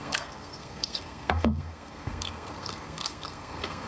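A person biting and chewing braised chicken close to the microphone, with a series of sharp wet mouth smacks and clicks.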